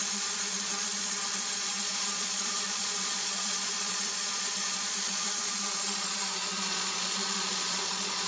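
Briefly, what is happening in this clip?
Roller screed paver's row of electric concrete vibrator motors running together, a steady hum with one strong low tone, as the machine compacts and levels wet concrete.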